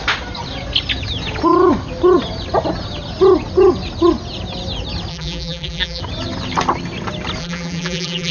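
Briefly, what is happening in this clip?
Chickens clucking and calling at close range.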